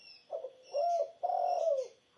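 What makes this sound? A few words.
dove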